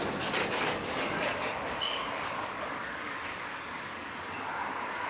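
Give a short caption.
Empty ore wagons of a freight train rolling past.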